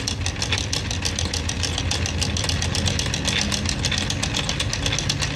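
Lego Technic 858 Auto Engines model, a three-piston plastic toy engine, being turned over: its plastic gears, pistons and fan make a fast, even run of clicks.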